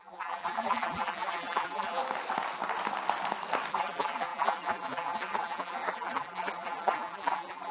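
Audience applauding, many hands clapping together; it builds up about half a second in, holds steady, and tapers off near the end.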